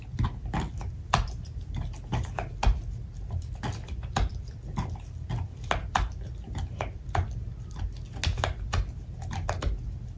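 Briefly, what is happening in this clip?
German shorthaired pointer gnawing an air-dried, hair-on whole pig foot: irregular crunching and chewing as her teeth work the bone and skin, with spells of rapid crunching.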